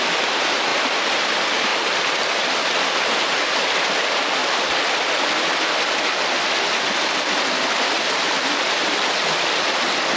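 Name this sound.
river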